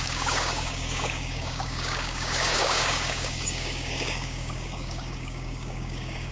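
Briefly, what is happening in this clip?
Small waves washing onto a sandy shore.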